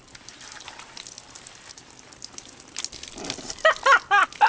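Outdoor shower head spraying water onto the bathers, with a steady hiss. About three seconds in, a woman breaks into a quick, high-pitched run of laughter that is the loudest sound.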